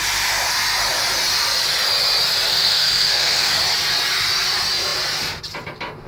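Two-part spray foam gun spraying: a steady, loud hiss for about five seconds that cuts off abruptly, followed by a few faint clicks.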